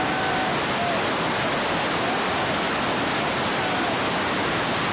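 Muddy floodwater rushing through bridge arches: a loud, steady rush of water.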